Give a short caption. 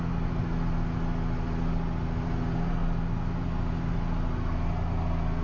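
John Deere 6930 tractor's six-cylinder diesel running steadily under load while pulling a Väderstad Cultus 350 cultivator.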